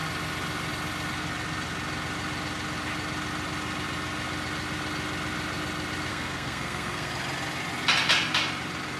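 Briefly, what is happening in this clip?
John Deere tractor engine running steadily at idle while it carries a welding table on its front forks.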